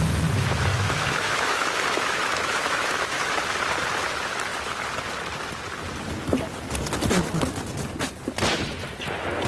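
Film battle soundtrack: the dying rumble and haze of an artillery shell blast fading away, then scattered gunshots from about five and a half seconds in. Near the end, a wavering human cry.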